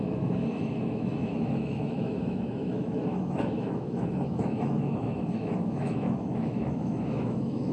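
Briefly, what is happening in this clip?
Hand-held electric hot-air blower, of the hair dryer or heat gun kind, running steadily: a loud, even rush of air over a motor hum with a thin high whine.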